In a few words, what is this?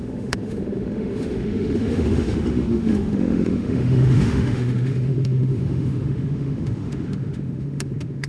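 engine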